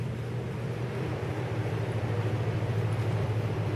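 Steady low mechanical hum, like a building's ventilation or heating fan, growing slightly louder as it goes.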